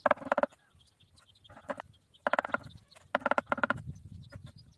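Livestock bleating in four short calls, each about half a second, with the light tapping of a chef's knife dicing pickled cucumbers on a bamboo cutting board between them.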